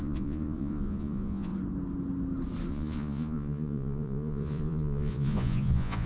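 A boat motor running steadily, its hum sliding slowly lower in pitch, with a single knock about six seconds in.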